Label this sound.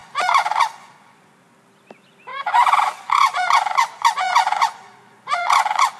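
sandhill crane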